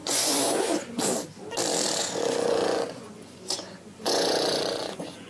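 A child making breathy, hissing vocal noises as an animal impression, here of a giraffe, in about four separate blows of different lengths.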